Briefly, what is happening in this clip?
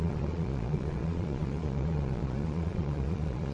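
Inside a BCI Citirider city bus on the move: its Cummins ISB 6.7 six-cylinder diesel engine runs with a steady low drone under tyre and road noise. The drone swells and eases slightly now and then.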